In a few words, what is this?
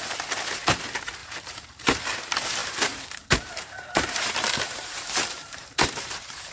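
hand tool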